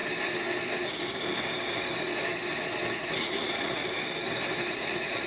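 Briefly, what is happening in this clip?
Liquid nitrogen jetting from a frost-covered purge nozzle with a steady rushing hiss.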